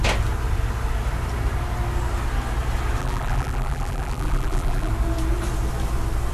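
Trading cards being flipped through by hand, over a steady low rumble. There is one sharp click about a quarter second in.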